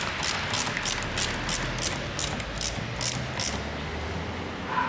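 Socket ratchet clicking at about three clicks a second as it turns the screw of a worm-drive hose clamp on a coolant expansion tank hose. The clicking stops a little past halfway, and a short squeak follows near the end.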